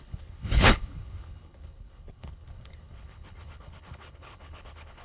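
Oil paintbrush scrubbing on stretched canvas in rapid, even strokes from about two and a half seconds in. A single dull thump about half a second in is the loudest sound.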